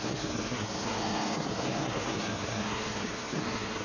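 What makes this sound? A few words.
ocean waves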